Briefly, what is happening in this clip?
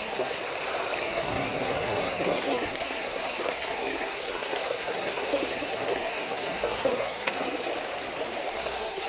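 Shallow, rocky mountain creek running over stones, a steady rushing burble of moving water.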